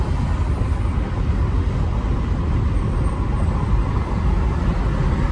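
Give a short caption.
Steady road and engine drone heard from inside a car cruising on a freeway, with a deep rumble underneath.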